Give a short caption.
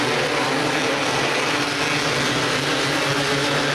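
Winged 270 micro sprint cars racing on a dirt oval, their single-cylinder motorcycle-type engines running hard and loud, the pitch rising and falling as they power down the straights and lift through the turns.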